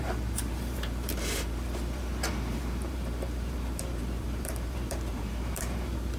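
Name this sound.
phone parts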